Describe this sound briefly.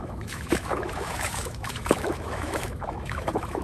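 Footsteps splashing through shallow river water.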